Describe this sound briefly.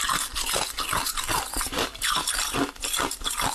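Ice being bitten and crunched in the mouth, close to the microphone.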